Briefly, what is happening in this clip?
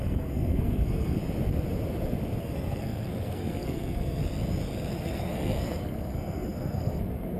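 Wind buffeting the microphone in a steady low rumble.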